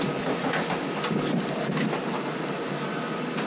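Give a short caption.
Irregular plastic clicks, knocks and rustling as a high-pressure hose is fitted to a Karcher pressure washer by hand.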